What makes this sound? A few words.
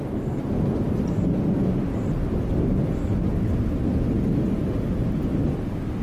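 thunder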